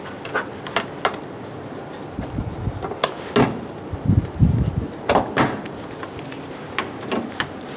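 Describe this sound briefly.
Plastic push clips being pressed into a plastic engine-bay cowl cover by hand: scattered clicks and light plastic knocks.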